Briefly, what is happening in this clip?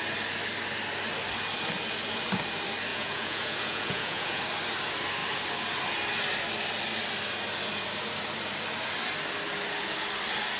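TASKI Vento 8 commercial vacuum cleaner running steadily as its floor tool is pushed over a rug and onto a laminate floor.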